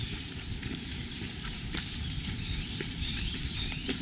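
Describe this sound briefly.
Small birds chirping and calling over one another.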